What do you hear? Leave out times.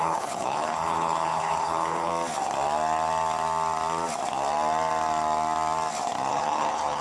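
Large Stihl chainsaw cutting into a log under load.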